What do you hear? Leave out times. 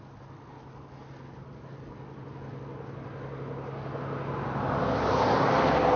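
Road traffic passing.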